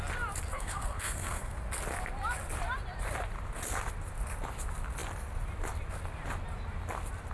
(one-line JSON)
{"title": "Xinsheng Park - Taipei EXPO Park - Walk", "date": "2014-02-16 20:47:00", "description": "迷宮花園, Traffic Sound, Binaural recordings, Zoom H4n+ Soundman OKM II", "latitude": "25.07", "longitude": "121.53", "timezone": "Asia/Taipei"}